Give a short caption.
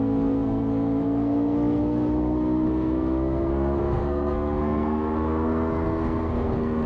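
Ducati Panigale V4's V4 engine running under way.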